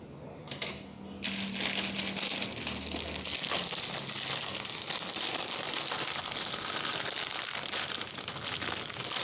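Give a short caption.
Plastic wrapper of an instant-noodle packet crinkling as it is cut open and handled.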